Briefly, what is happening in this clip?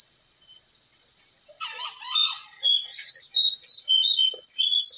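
Songbirds singing in quick chirpy phrases in three bursts.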